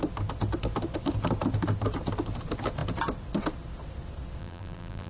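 Typing on a computer keyboard: a quick run of key clicks lasting about three and a half seconds, ending in one louder keystroke.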